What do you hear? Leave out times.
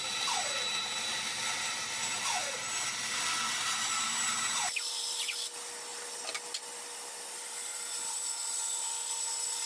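Benchtop band saw cutting a thin wooden crate board.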